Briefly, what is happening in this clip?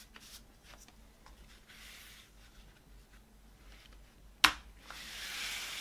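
Handling of a cardboard CD digipak: card sliding and rubbing as it is turned and its panels unfolded.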